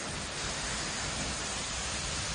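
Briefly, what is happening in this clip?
Waterfall heard up close from behind the falling water: a steady, loud rushing hiss of the curtain and its spray crashing into the plunge pool.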